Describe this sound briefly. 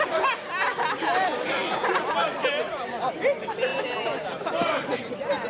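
Crowd of spectators chattering, many voices talking and calling out over one another.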